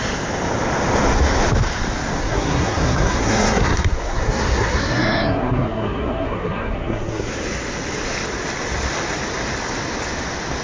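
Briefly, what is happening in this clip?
Whitewater rapid rushing and splashing around a kayak, with waves breaking over the boat.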